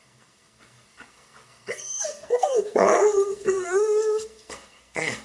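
Golden retriever 'talking': a long, wavering whining grumble that starts about two seconds in and holds one pitch, followed by a few short calls near the end. These are the talkative noises of a dog that doesn't want to be at the vet.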